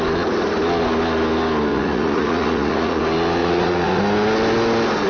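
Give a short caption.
Jawa 50 type 21 Pionýr moped's 50 cc single-cylinder two-stroke engine running under way, geared with a 14-tooth sprocket.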